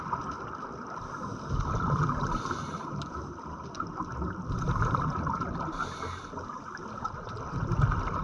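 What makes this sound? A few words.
scuba regulator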